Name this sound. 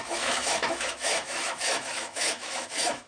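hand saw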